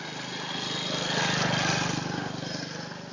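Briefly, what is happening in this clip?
A motor vehicle passing by, faint.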